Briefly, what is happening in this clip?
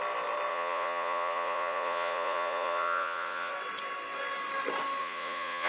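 Small 12-volt DC motor running steadily as a load on a battery, drawing about 1.2 A: a whine of several steady tones.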